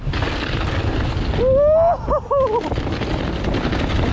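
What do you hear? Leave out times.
Wind buffeting a chest-mounted GoPro microphone as a mountain bike descends a frozen, rough dirt trail at speed, with steady rumble and frequent knocks from the tyres and bike over the bumpy ground.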